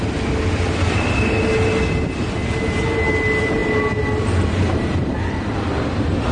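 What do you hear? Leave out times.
Double-stack container train's well cars rolling past on a curve: a steady rumble of steel wheels on rail, with several spells of high-pitched wheel squeal.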